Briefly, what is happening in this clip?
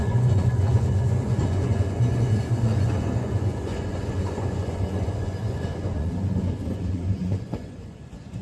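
Kagoshima City tram no. 9513 approaching and running past at close range.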